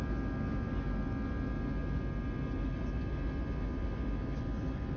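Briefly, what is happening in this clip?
Airbus A320 jet engines running at steady power, heard inside the cabin beside the wing as the airliner rolls along the ground: a steady low rumble with a steady multi-toned whine over it.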